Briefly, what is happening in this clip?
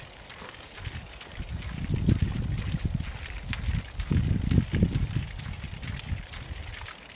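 Water draining in a thin stream from a water-filled umbrella base weight and splattering on the ground below, a steady patter.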